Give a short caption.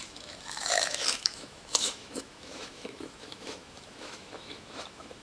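Crunchy bites into a crisp iceberg lettuce wrap filled with chicken.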